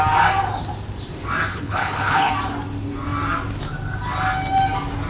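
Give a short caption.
Farm poultry calling off-screen.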